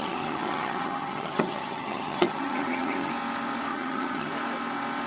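Two sharp knocks, under a second apart, of a cleaver chopping through stingray onto a wooden board, over a steady mechanical hum.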